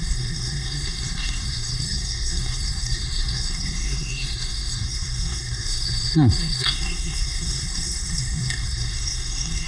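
Steady high buzzing drone of forest insects, with faint short chirps over it. About six and a half seconds in comes one brief, loud sound that slides quickly down in pitch.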